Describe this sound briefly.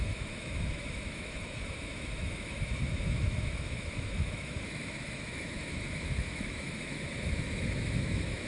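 Waterfall rushing steadily, a constant roar of falling water.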